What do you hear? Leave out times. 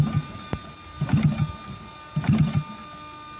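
The gas engine of a giant-scale model airplane being turned over to start.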